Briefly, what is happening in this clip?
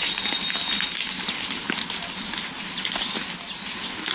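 Niltava nestlings begging with many thin, very high chirps in quick succession. A few dull low thumps come in between.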